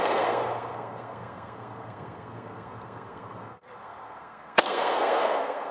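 Two handgun shots about five seconds apart, each a sudden report followed by an echo that dies away over about a second and a half.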